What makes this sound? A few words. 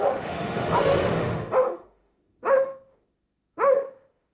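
dog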